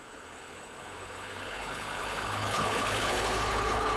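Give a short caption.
Cold start of a twin-cylinder diesel motorbike engine.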